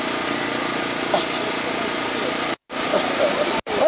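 A steady low hum with faint crowd voices behind it. The sound cuts out to silence twice, briefly, near the end.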